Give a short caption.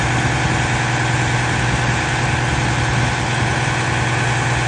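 Detroit Diesel Series 60 engine of a 2001 American LaFrance Eagle aerial tower fire truck running steadily at idle, with a low hum.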